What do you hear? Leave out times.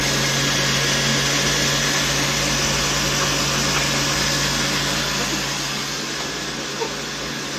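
Countertop blender running steadily, its motor whirring as it blends banana loaf batter.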